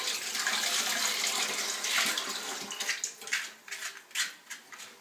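Metal spoon scraping avocado flesh out of the skin: wet rasping scrapes, continuous at first, then separate short strokes about twice a second from about three seconds in.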